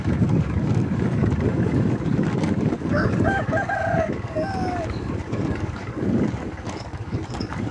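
A rooster crowing once, a call of several short notes ending in a longer falling a half, about two and a half to four and a half seconds in, over the steady low rumble of a moving vehicle.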